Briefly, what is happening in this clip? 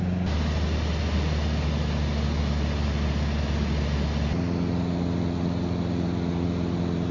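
Piston engine and propeller of a light single-engine airplane droning steadily, heard inside the cabin in flight. The drone's pitch shifts abruptly a few times.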